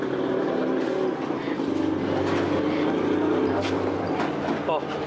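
A bus engine running steadily under a murmur of people's voices; its low hum drops slightly in pitch about one and a half seconds in.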